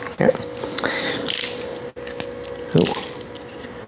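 A few short, faint clicks and scrapes from a snap-off utility knife being handled while trimming vinyl, its blade spent.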